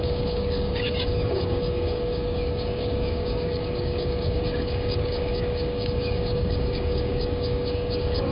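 Outdoor bush ambience: an insect chirping in a steady rhythm of several short pulses a second, with a few faint bird chirps, a steady hum and a low rumble underneath.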